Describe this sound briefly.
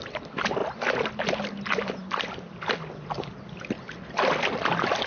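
A dog wading and paddling in shallow lake water, splashing and sloshing.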